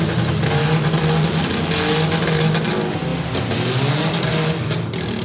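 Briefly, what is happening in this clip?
Several compact demolition-derby cars' engines revving hard at once, their pitches rising and falling, with a few sharp bangs of cars hitting each other.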